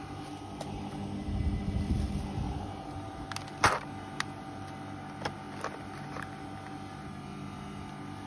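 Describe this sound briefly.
Carrier R22 outdoor condensing unit running in cooling.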